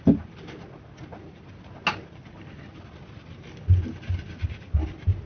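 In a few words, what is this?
flour sieve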